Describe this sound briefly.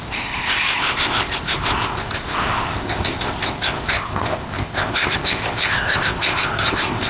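Wooden stylus scratching rainbow scratch-art paper in quick back-and-forth hatching strokes.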